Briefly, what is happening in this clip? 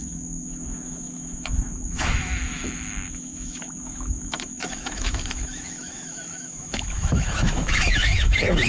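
Steady high-pitched drone of marsh insects, with a few faint clicks.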